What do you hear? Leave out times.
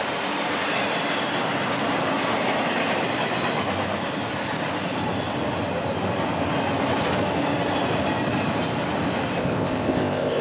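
An intermodal freight train's cars rolling past at speed: a loud, steady rumble and clatter of steel wheels on the rails.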